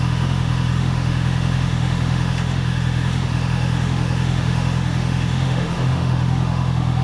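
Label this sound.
motorcycle engine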